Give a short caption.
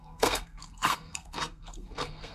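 Close-miked eating sounds: crunchy bites into a pickle and wet chewing of parma ham, with a dense run of sharp crunches and mouth clicks.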